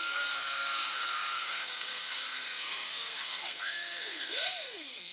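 Small handheld disc grinder grinding metal: a steady high hiss with a whining tone. In the second half the whine dips and climbs again and again as the disc is pressed onto the metal and eased off.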